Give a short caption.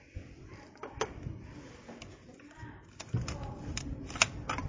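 Asahi Pentax 35 mm SLR's focal-plane shutter and mirror firing several times, each release a sharp mechanical click. At the slower settings the opening and closing are heard as separate clicks.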